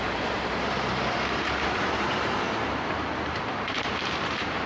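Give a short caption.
Terex hydraulic excavator running steadily under load, its diesel engine and hydraulics humming and growing louder.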